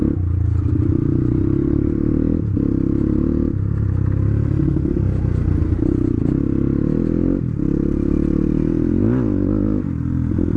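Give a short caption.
Motorcycle engine running while being ridden.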